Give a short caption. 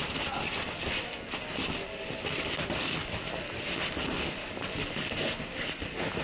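A dog pawing and digging at a bed's duvet, the fabric rustling and scraping in irregular strokes.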